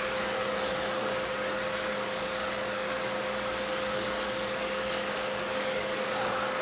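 Steady hum and hiss of a large hall's ventilation or air-handling machinery, with a constant mid-pitched tone running through it.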